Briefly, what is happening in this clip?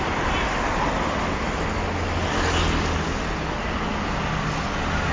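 Road traffic on a city street: a steady wash of passing vehicles.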